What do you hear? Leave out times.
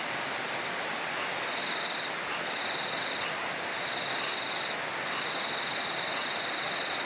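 Heavy rain falling steadily, a dense even hiss.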